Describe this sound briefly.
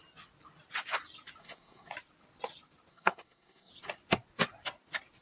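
Hoe blade scraping and chopping through a dry sand-and-cement mix in irregular strokes, faint.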